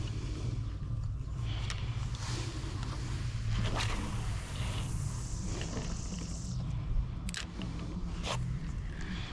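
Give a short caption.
Sounds of a fishing kayak on the water.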